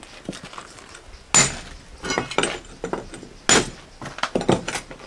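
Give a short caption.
Firebricks being taken down by hand from a bricked-up kiln door: irregular knocks, clinks and scrapes of brick on brick.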